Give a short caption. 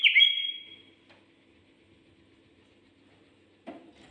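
A cucak ijo (greater green leafbird) singing.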